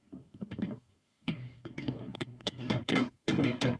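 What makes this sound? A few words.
blowtorch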